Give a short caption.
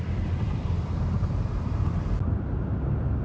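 Steady road and wind noise inside a moving car, a low rumble with a hiss on top.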